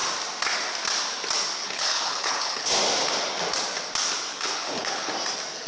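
Hand claps in a steady rhythm, about two a second, echoing in a large hall, with one louder crash about halfway through.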